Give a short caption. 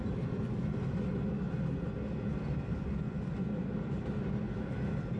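Empty windmill-component freight cars of a long train rolling steadily past, a continuous rumble of wheels on rail.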